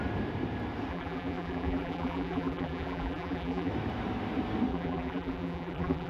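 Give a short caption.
KRL Commuter Line electric train running at speed, heard from inside the carriage.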